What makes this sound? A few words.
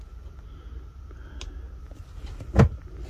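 snack bag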